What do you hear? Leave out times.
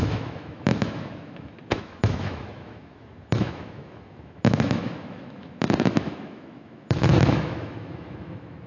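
Aerial firework shells bursting in a steady series of sharp bangs, each trailing off in an echo. A few spaced bangs come first.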